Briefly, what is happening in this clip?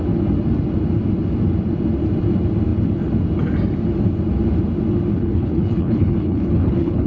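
Steady low rumble inside a jet airliner's cabin as it taxis, the engines at idle thrust and the wheels rolling over the taxiway concrete.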